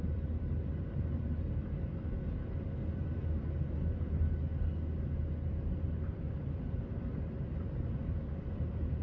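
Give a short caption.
Cabin noise of a Boeing 737-800 climbing out after takeoff: the steady low rumble of its CFM56-7B turbofan engines and airflow over the wing, with a faint steady hum running through it.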